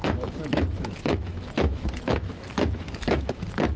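Honour guard of sailors marching in step on stone paving: sharp boot strikes about twice a second, over a steady low rumble.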